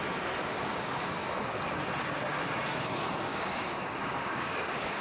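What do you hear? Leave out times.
Freight train rolling past at close range, a steady rumble and roar of wheels on rail and the passing cars and locomotives.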